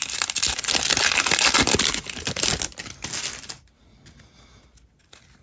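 Plastic trading-card pack wrapper being torn open and crinkled, a dense crackling rustle for nearly four seconds that then stops, leaving only a few faint ticks.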